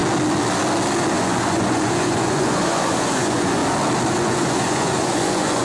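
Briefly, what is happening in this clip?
A pack of winged sprint cars running laps on a dirt oval, several engines blending into one loud, continuous drone whose pitch rises and falls as the cars come off and into the turns.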